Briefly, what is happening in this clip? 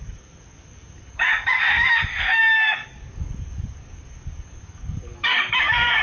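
Gamecock roosters crowing.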